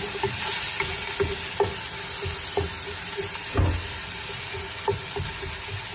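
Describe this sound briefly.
Diced onions and garlic sizzling in hot oil in a nonstick pot, stirred with a wooden spatula that taps and scrapes against the pot now and then.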